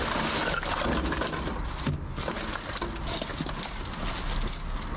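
Plastic rubbish bags, paper and cardboard rustling and crackling as hands rummage through a wheelie bin, with many short crackles.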